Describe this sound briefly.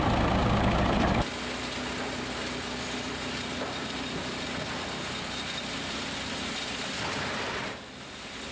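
Starchl U-1200 lorry-mounted drum wood chipper running and chipping logs fed by its crane: a loud, steady machine noise with a deep engine drone underneath.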